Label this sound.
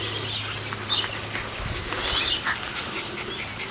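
puppy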